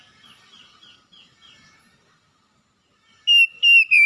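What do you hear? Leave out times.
Oriental magpie-robin singing.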